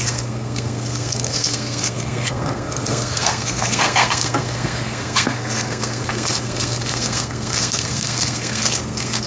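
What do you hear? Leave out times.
Fingers faintly rustling and crinkling the petals and leaves of a fresh flower bouquet, in short, irregular crackles and soft clicks.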